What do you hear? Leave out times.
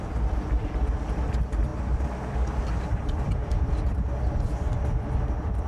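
Loud, steady low rumble of outdoor noise, with a few faint small clicks over it.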